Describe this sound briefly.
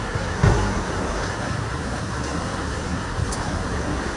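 Low steady rumble of a car engine and road noise as a car pulls up, with a few sharp knocks.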